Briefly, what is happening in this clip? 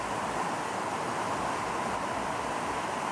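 Fast-flowing rocky stream in spate, white water pouring over and between boulders: a loud, steady rush of water.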